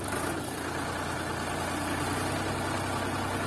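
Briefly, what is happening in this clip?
Sonalika DI 740 III tractor's diesel engine running under load while the tractor is stuck in deep mud.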